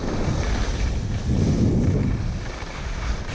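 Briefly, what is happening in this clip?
Wind buffeting the microphone of a camera carried by a downhill skier. Several swells of hiss from skis scraping over packed snow rise and fall in it.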